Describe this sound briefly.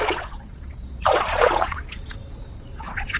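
Shallow water sloshing and trickling as a person wades and pulls up plants by hand, over a steady high insect trill.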